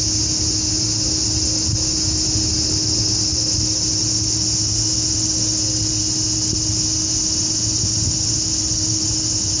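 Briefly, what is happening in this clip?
Cicadas singing in a continuous chorus: an unbroken, high-pitched shrill drone at an even level.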